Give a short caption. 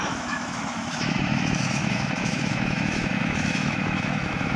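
Engine of heavy construction machinery running steadily at idle.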